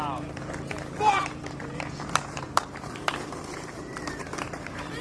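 A few people's voices calling out in short shouts, with sharp knocks scattered through and a steady low hum underneath.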